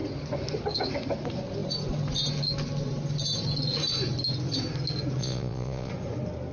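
Birds chirping in short, high notes, scattered and bunched most thickly through the middle, over a low steady hum.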